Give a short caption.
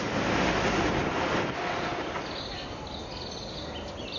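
Yellow diesel track-maintenance machines running on the rails.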